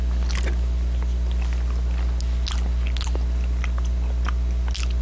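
A person eating a large chapssaltteok (glutinous rice cake), chewing quietly with a few short sharp clicks, over a steady low hum.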